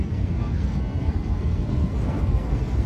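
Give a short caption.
Long freight train of autorack cars rolling past: a steady rumble of steel wheels on rail.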